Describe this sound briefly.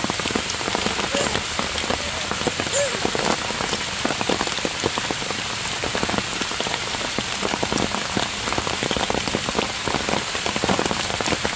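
Heavy rain falling steadily on wet stone and forest leaves, a dense spatter of separate drop hits over a constant hiss.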